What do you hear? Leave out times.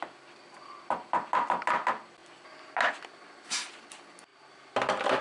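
Metal clinks and clatter as a spoon scrapes the food and a steel jar is handled and set on its base.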